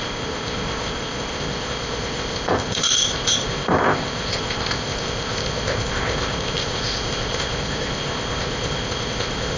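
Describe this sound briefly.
Steady hiss of a gas burner heating a pot of pasta in water, broken by sharp metallic clinks and knocks of kitchenware.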